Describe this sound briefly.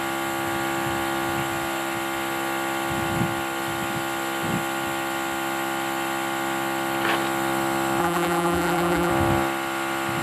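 Viking portable tire inflator and jump pack's small air compressor running steadily, pumping air into a Jeep tire, with an even, unchanging hum.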